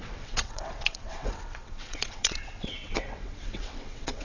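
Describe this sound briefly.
Close-up eating sounds of a person biting and chewing a chocolate-coated marshmallow cake.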